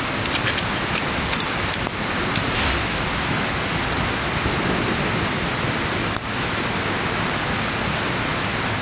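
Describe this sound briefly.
Campfire burning with a steady hiss and scattered crackles and pops, along with a few light metallic clinks from a folding steel stove stand being unfolded and set in place.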